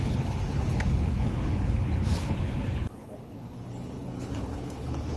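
Car cabin noise from a moving car: a steady low road and engine rumble. About three seconds in it cuts off abruptly to a quieter low hum.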